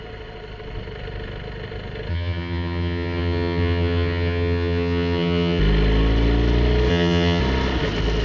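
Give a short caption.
BMW R1250 GSA boxer-twin engine pulling hard through the bends: its pitch rises in several sweeps through the gears and drops back as the throttle closes, over a steady rush of wind and road noise.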